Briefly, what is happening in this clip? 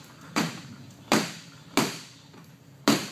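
Sneakered feet stomping repeatedly on a Plasti Dip-coated aluminium snowmobile tunnel.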